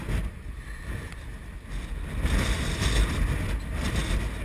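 Wind buffeting the microphone, with water sloshing and splashing as a rescuer wades through flood water; the splashing swells about halfway through.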